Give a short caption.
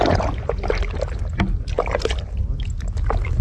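Live catfish flopping and twisting on wet, cracked mud, making irregular wet slaps and squelches.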